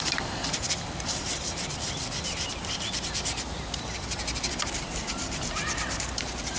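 Paintbrush rubbing and scrubbing softly over wax crayon on textured watercolor paper, blending the colour, with a few light clicks near the start.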